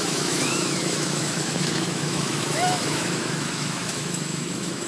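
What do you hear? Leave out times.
A steady low drone like a running engine, with a few faint high squeaks that rise and fall, from the young monkey.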